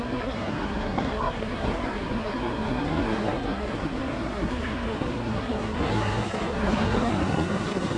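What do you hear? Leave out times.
Surf washing onto a sandy beach with wind on the microphone.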